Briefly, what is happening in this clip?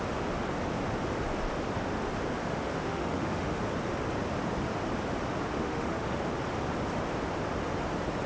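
Loud, steady rush of whitewater tumbling over and below a creek spillway, an even roar with no breaks.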